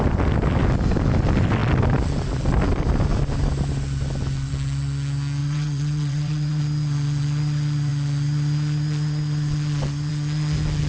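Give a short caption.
Multirotor drone in flight, heard from its onboard camera: its brushless motors and 13-inch carbon propellers give a steady hum.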